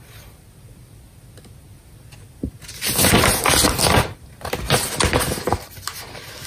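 Paper pages of an instruction booklet being turned by hand: rustling and crinkling that starts about three seconds in, loudest for the first second or so, then fainter rustles.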